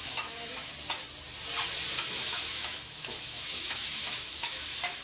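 Noodles and rice sizzling on a teppanyaki flat-top griddle as metal spatulas scrape and stir them, with sharp clacks of the spatulas striking the steel, several in quick succession near the end.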